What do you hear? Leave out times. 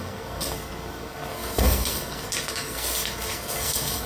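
Kitchen handling sounds: a paper flour bag rustling, with scattered light knocks and clicks against a stainless steel bowl.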